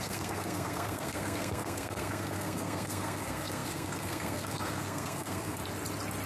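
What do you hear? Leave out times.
Small decorative fountain spraying and trickling steadily into a shallow tray of water, with a few light clicks.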